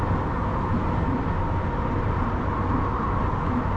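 Truck cruising on the motorway: steady engine drone and road noise, with an even low hum.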